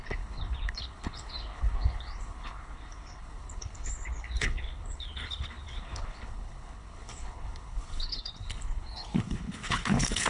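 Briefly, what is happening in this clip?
Small birds chirping in the background.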